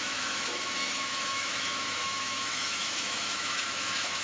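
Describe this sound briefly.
Double-blade automated circular sawmill running.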